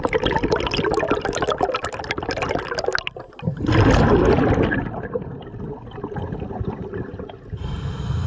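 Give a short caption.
Scuba diver breathing through a regulator underwater: a short hiss of inhaling.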